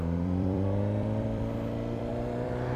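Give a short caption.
Honda CBR600RR's 600 cc inline-four engine pulling away under acceleration.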